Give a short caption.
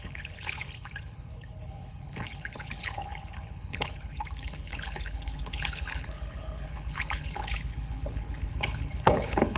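Bath water splashing and trickling in a plastic tub as baby monkeys are washed and rinsed by hand.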